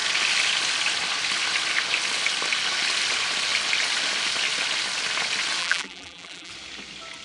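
Small snake fish deep-frying in hot oil in a wok: a loud, steady sizzle with scattered crackles and pops. It cuts off suddenly about five and a half seconds in, leaving a much quieter background.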